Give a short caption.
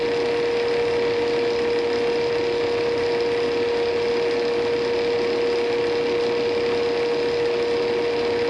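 Intorex CI 1500 hydraulic copy lathe turning a wooden baseball bat blank, its cutter tracking slowly along the spinning billet: a steady machine whine with an even hiss of cutting over it, unbroken throughout.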